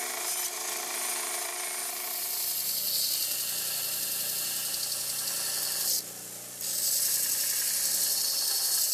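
Bandsaw running and cutting small plywood pieces: a steady motor hum with the blade working through the wood. The sound dips briefly a little past the middle.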